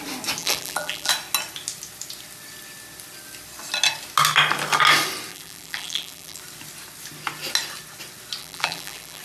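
White plastic spoon stirring and scooping cooked rice mixed with spice powders in a glass bowl, with scattered scrapes and light knocks against the glass; the loudest scraping comes in a short run about four and a half seconds in.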